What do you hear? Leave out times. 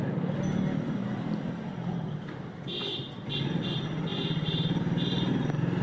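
Motorcycle engine running steadily while riding at low speed.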